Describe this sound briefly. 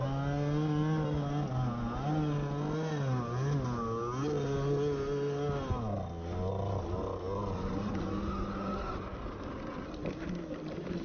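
Sur-Ron 7 kW electric dirt bike being ridden.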